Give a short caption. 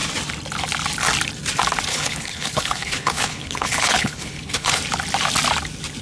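A soaked, crumbly grey sandy block squeezed and broken in the hands over a basin of water. Wet grit and water pour and drip from it into the water in irregular bursts.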